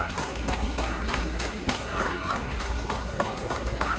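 Quick footsteps tapping on a hard concrete floor, about four to five a second, as a handler trots a small dog around the ring, with voices talking in the background.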